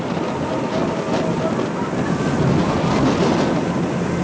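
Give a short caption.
Turbulent tidal whirlpool water rushing and splashing against the side of a sightseeing boat, with wind buffeting the microphone and the boat's engine humming steadily underneath.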